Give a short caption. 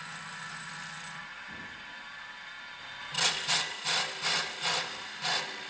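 Steady machine hum from a mini CNC wood lathe.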